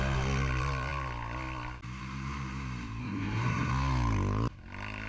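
Enduro motorcycle engine running and revving, its pitch rising and falling, with abrupt jumps in the sound about two seconds in and near five seconds.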